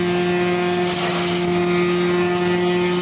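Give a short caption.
1974 Wayne wood chipper running steadily at speed, with a short crackling burst each time branches are chipped, several times.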